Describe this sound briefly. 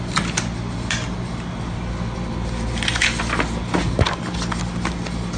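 Steady low room hum.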